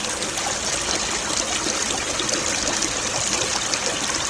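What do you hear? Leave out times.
Steady rushing and trickling of a small stream, an even noise that does not change.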